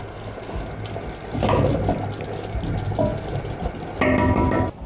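Aluminium pot lid being handled and set back on a cooking pot. There is a knock about one and a half seconds in, then a metallic clatter with ringing just after four seconds, over a faint steady hiss from the pot.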